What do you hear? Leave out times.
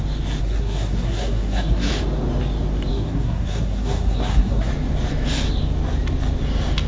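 Pencil drawing lines on paper: a run of short, scratchy strokes over a steady low hum.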